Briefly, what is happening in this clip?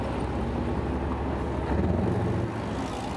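Lxd2 narrow-gauge diesel locomotive idling steadily.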